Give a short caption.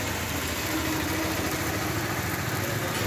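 Metal spatula clacking and scraping on a hot flat iron griddle as chopped tomato and onion fry with a sizzle.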